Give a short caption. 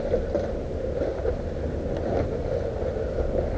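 Steady low rumble of handling and wind noise on a body-worn action camera as the player moves, with a few faint clicks.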